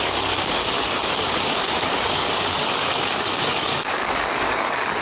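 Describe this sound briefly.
Steady rain falling, an even hiss.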